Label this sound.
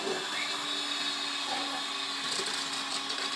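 hand mixer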